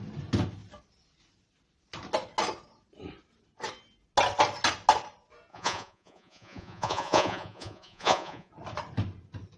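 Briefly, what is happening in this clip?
Stainless steel pots, plates and bowls clinking and clattering against each other and the wire racks of a dishwasher, in irregular bursts of knocks and rattles.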